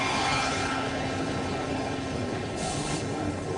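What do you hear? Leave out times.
5-axis CNC working centre's spindle and cutter milling solid-wood rails: a loud, steady whine made of many fixed tones over the cutting noise.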